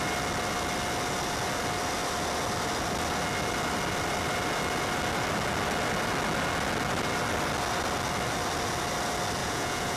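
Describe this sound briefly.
Steady hiss and motor whine from the Multiplex Easy Star's electric motor and propeller, heard on the plane's onboard audio sent over the video link.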